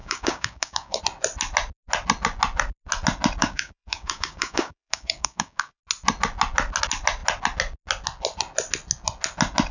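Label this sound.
LEGO bricks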